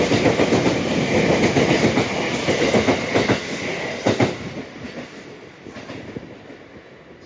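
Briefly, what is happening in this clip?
E257 series limited express electric train passing through the station at speed, its wheels clattering over the rail joints with a few brief high squeals.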